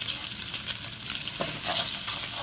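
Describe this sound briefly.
Slices of Spam sizzling steadily in a hot non-stick frying pan, "frying like bacon", with short scrapes and clicks now and then as the slices are turned with a metal spatula.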